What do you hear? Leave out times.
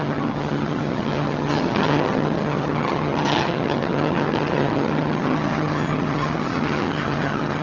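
Automatic cement bag-loading machine running: a steady mechanical rattle and hum, with a few sharper clanks now and then.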